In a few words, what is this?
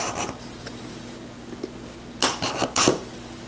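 hand saw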